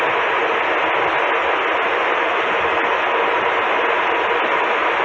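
Steady whirring hiss with a faint hum from a pole-mounted smoke detector tester, its fan blowing test smoke into a ceiling smoke detector while the test waits for the detector to trip.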